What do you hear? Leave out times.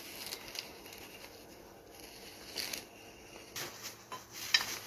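Hand-handling of a Model T front wheel hub with an aluminium adapter plate as it is fitted onto the axle spindle: scattered metal clicks and knocks.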